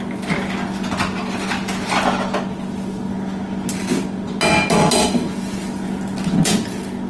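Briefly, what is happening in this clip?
An egg being knocked against the rim of a metal bowl to crack it.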